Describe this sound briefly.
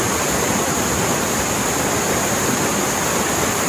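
Mountain stream in flood after heavy rain, water flowing fast in a steady, unbroken roar.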